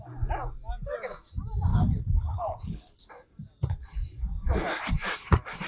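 Muffled, indistinct voices of players talking, with low wind rumble on the microphone in the first half. A few short sharp taps come about four to five and a half seconds in.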